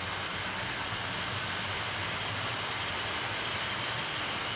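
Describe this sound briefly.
Hornby 00 gauge model trains running on the layout's track: a steady, even running noise of small electric motors and wheels on rails.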